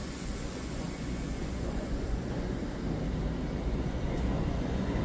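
EMU3000 electric multiple unit at the platform, starting to pull away: a sudden even hiss sets in, and the train's rumble grows steadily louder.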